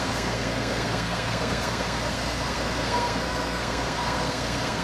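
Interior noise of an old Toronto streetcar: an even rumble and hiss with a thin steady tone above it.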